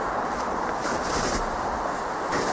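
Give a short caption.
Loud rustling and knocking from something handled right at the microphone, with a few sharper knocks.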